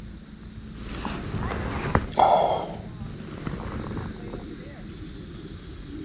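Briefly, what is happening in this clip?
Steady high-pitched insect buzz in the summer trees around the pond, with a low rumble beneath.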